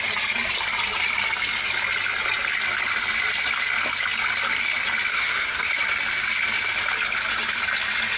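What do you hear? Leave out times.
Water splashing and trickling steadily onto the surface of a 400-litre plastic koi tub.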